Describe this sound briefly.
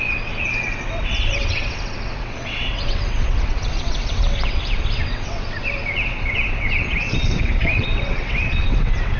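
Ravens calling.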